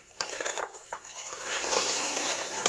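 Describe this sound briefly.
Rustling and crinkling of large paper sheets and a diamond painting canvas being handled and slid over a board.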